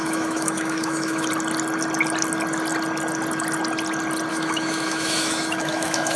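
Electric foot spa running: a steady motor hum under the constant bubbling of its air jets churning the water.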